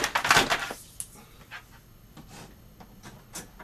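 Hands handling cables and connectors on a bare computer logic board: a quick run of rattling clicks in the first second, then a few faint clicks.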